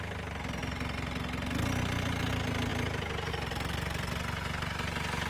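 Modified off-road jeep's engine idling with a fast, even beat, picking up slightly in revs and loudness about two seconds in.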